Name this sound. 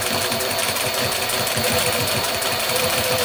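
sewing machine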